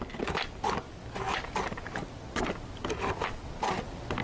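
Plastic hand-operated cherry pitter worked again and again: its spring-loaded plunger pressed down and let back up, a run of sharp plastic clacks, about two a second, as the cherry stones are punched out.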